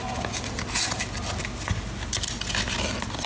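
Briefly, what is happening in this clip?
1993-94 Upper Deck basketball trading cards being flipped through and slid one by one from one hand to the other: faint, irregular soft clicks and rustles of card stock.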